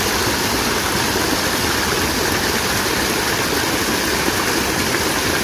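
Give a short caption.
Small muddy stream rushing and splashing steadily past the bank.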